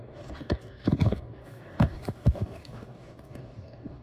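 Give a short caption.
Handling noise on the recording phone's microphone as it is moved about.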